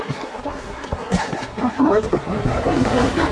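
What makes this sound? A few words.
water splashing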